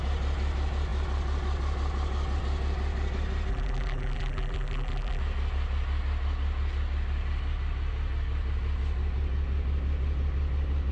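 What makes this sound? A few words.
diesel truck engine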